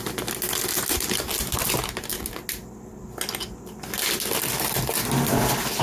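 Plastic LEGO Minifigures blind bags crinkling as they are handled, in two bouts of rapid crackling with a quieter pause of about a second and a half between.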